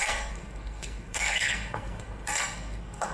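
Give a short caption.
Metal utensil scraping and clinking against a frying pan while stir-frying pork and chilies, in about nine irregular strokes.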